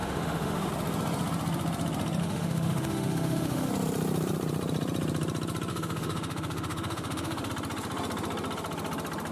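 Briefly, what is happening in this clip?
Diesel engine of a heavy truck hauling a shipping container, pulling up a hill and growing steadily louder as it approaches.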